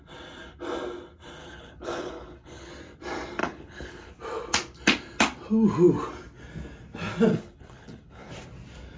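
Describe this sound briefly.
A man breathing hard after exercise.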